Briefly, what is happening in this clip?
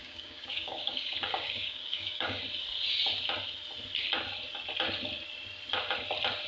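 Spoon stirring macaroni pasta into a creamy white sauce in a pan, with irregular scrapes and knocks against the pan, over a steady sizzle of frying.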